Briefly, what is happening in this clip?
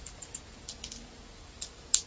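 Scattered faint, irregular clicks of Amazon parrots' beaks working small plastic toys, with near silence between them.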